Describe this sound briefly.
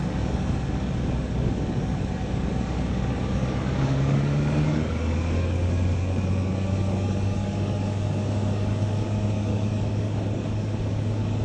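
Motorcycle engine heard from the rider's onboard camera over wind noise.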